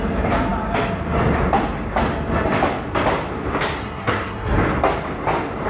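ICF multiple-unit passenger train passing at close range, its wheels clattering over rail joints with sharp knocks at roughly two a second over a steady rumble.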